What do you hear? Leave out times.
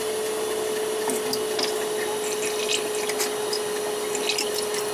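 Engine flush being poured from a bottle into an engine's cylinders: faint trickling and dripping.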